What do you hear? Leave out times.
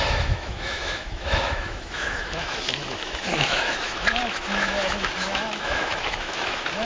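A cyclist breathing hard on a steep climb.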